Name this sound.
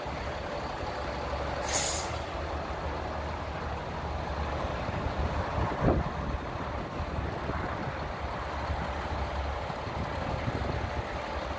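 dump truck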